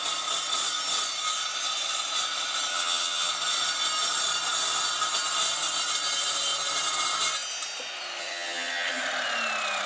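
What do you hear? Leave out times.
Evolution Rage4 185 mm chop saw.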